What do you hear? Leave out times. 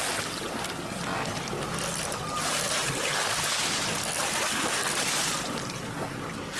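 Fishing boat's engine running with sea noise around the hull and wind buffeting the microphone in uneven gusts.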